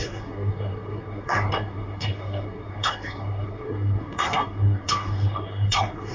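Metal spatula scraping and clinking against a metal kadai while stirring chicken coated in a thick yogurt paste: about nine separate scrapes and knocks, over a steady low hum.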